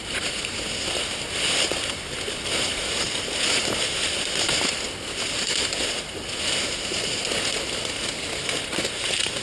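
Leaves, weeds and brush rustling and swishing as people walk through dense undergrowth, with several sharp snaps of twigs and stems breaking.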